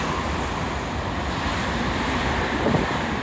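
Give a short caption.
Ten-car Tokyu electric train, set 4111F, running through a station at high speed without stopping.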